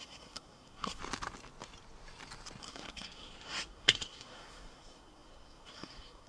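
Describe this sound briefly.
A crusty, freshly baked loaf being torn apart by hand, the crust crackling and crunching in several bursts.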